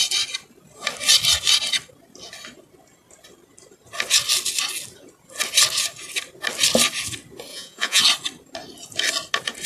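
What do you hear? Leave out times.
Small kitchen knife slicing and chopping a tomato on a wooden cutting board, in short bursts of cutting strokes with pauses between.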